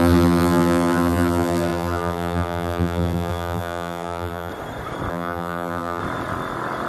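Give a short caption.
Motor scooters passing on the road.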